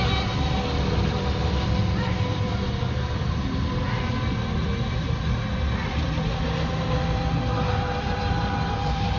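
Tenshock Mini Mono RC speedboat's brushless electric motor whining at speed as it runs across the lake. The steady high whine fades in the middle as the boat moves off and grows louder again near the end. A low rumble runs under it.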